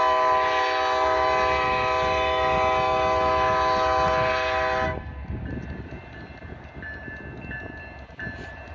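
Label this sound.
train horn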